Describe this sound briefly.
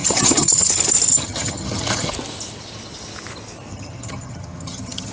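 Hand cart loaded with birch logs being moved over rough ground: scattered knocks.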